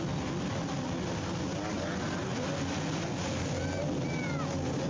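Outboard motors of racing Thundercat inflatable catamarans running hard: a steady engine whine whose pitch wavers up and down as the throttle changes.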